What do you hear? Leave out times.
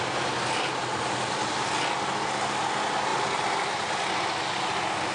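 Main battle tanks driving past at close range, their diesel engines running and their steel tracks clanking, in a loud, steady mechanical din.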